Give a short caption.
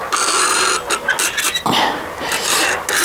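Rope being hauled through an improvised wooden pulley to lift a log.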